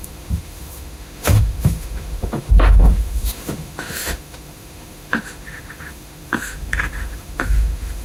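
Hands handling soft yeast dough on a wooden board: peeling the scraps away from cut donut rounds and lifting the rounds, with light rubbing and a few knocks on the table. The loudest knocks come about a second in and around two and a half seconds in.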